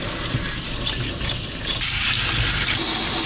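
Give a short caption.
Kitchen tap running into a stainless-steel sink while fish are scaled and rinsed under the stream.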